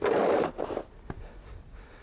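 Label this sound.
snow shovel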